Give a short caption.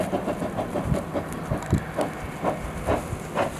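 Steam locomotive working hard in the distance.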